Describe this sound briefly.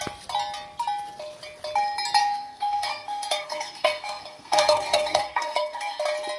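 A metal bell (cencerro) on a sheep clanking in irregular bursts as the animal moves, with short pauses between bursts.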